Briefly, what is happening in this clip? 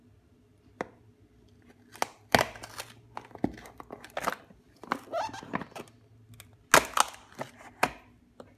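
Metal pick scraping and breaking through the painted skin of a termite-hollowed timber windowsill: irregular crackles, clicks and tearing sounds as the thin paint and eaten-out wood give way.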